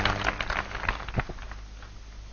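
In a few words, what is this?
applause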